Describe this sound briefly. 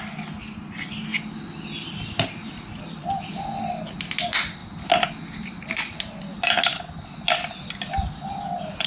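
Small hammer cracking the shell of a cooked mud crab's claws on a wooden chopping board.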